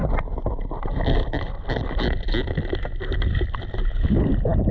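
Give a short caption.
Water noise picked up by an underwater action camera: sloshing and gurgling against the housing, with many muffled knocks and scrapes as the snorkeler moves over the reef.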